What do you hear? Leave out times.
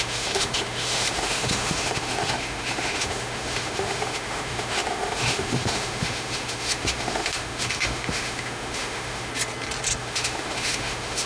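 Thick coloured drawing paper being creased, pinched and shaped by hand into an origami pig: irregular small crackles, crinkles and rubbing, over a faint steady low hum.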